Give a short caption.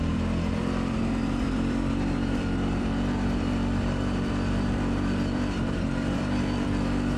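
CF Moto 520L ATV's single-cylinder four-stroke engine running steadily under load up a forest dirt track.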